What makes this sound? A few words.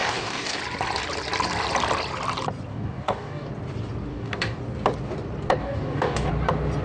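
pouring water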